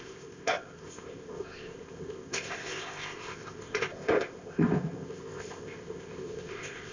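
A metal cooking pot and utensil knocking and clinking a few times, the loudest pair of knocks about halfway through, over a steady low hum.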